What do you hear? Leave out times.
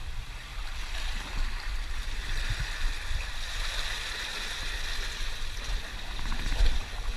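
Seawater washing and surging over a rocky intertidal reef, swelling and ebbing as waves wash in, with a few dull thumps.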